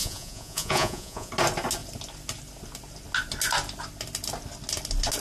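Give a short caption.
Cumin seeds and whole spices crackling and popping in hot oil in a pressure cooker, a tempering (tadka): a scatter of sharp, irregular pops and clicks.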